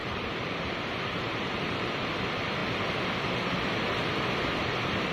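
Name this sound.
rain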